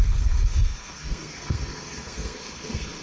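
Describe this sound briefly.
Water sloshing and splashing around a small kayak while a hooked pacu is fought on a spinning rod.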